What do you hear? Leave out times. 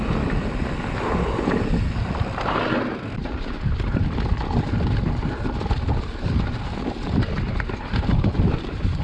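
Trek Fuel EX 8 full-suspension mountain bike ridden along a dirt trail: tyres rolling and the bike rattling and knocking over bumps, with wind buffeting the microphone.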